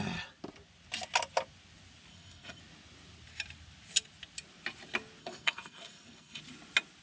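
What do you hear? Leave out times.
Scattered metallic clicks and clinks of hand tools and engine parts being handled.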